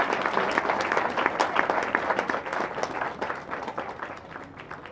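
Audience applauding, the clapping dense at first and thinning out over the last couple of seconds.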